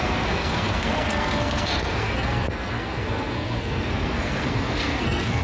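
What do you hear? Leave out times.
Street traffic: motor vehicles running past in a steady wash of engine and tyre rumble.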